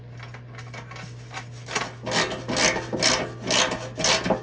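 Rasping strokes of metal on the sheet-steel bread pan at the hinge, repeated about three times a second, starting about two seconds in.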